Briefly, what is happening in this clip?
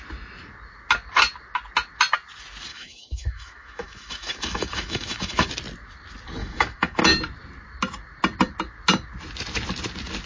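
Die-cast metal toy tractor parts clinking and knocking as they are handled, with a screwdriver scraping and prying at the fender piece. The sharp knocks come irregularly.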